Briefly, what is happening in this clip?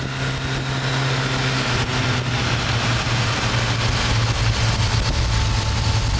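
Motorcycle engine running at road speed, heard from on the bike, over a steady rush of wind and road noise.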